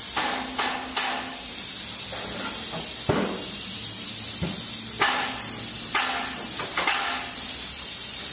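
Polyurea spray gun hissing in short repeated bursts over a steady high hiss, with a low machine hum underneath and a couple of sharp knocks.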